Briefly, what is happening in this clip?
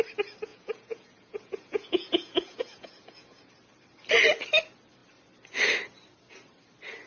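Wheezing laughter from the person filming: a run of short, quick breathless gasps.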